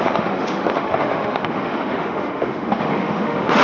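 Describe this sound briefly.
New Year's fireworks and firecrackers going off all around: a continuous crackle of many bangs near and far.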